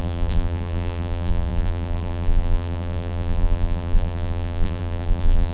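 Heavy motorhome on the move: a steady low engine and road drone, with no change in pitch or level.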